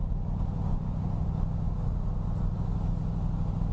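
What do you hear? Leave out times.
Fuel-injected Chrysler 440 cubic-inch (7.2 L) V8 of a 1974 Jensen Interceptor Mk3 pulling steadily up a mountain grade, a deep, even throb with no revving.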